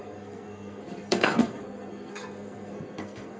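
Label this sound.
knocks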